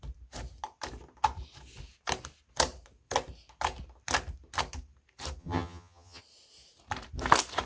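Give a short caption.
Gold glitter slime squished and poked by fingers, giving dense runs of quick wet clicks and pops.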